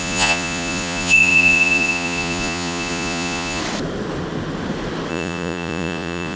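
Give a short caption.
Steady rushing of a rocky mountain stream.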